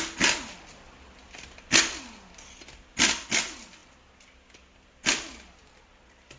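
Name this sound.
bolts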